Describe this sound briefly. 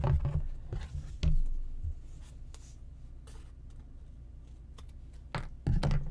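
Scissors snipping a construction strip: a few sharp, separate snips.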